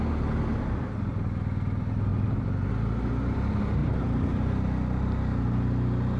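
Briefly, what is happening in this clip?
BMW R1250 GS Adventure's boxer twin running at low revs, a steady low hum.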